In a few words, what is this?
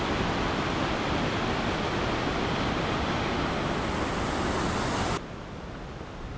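stream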